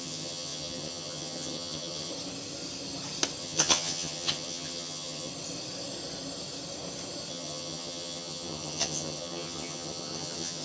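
A metal spoon clicking and tapping against a stainless steel tray as cooked fish is picked off the bone: a few light clicks a little before the middle, a quick cluster of two or three just after, and one more near the end, over a steady faint hiss.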